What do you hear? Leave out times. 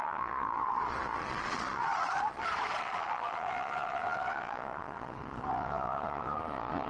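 Car tyres screeching in long, wavering squeals as cars slide sideways in a drift, the pitch bending up and down.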